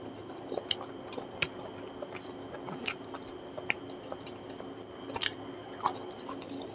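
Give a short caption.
Close-miked chewing and wet mouth smacks of a man eating chicken liver and gizzard curry with rice by hand. Many short, irregular clicks and smacks come one after another throughout.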